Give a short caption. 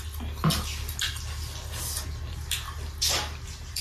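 Eating by hand: wet squishing as fingers mix rice with pork gravy, and mouth sounds of chewing, with scattered sharp clicks.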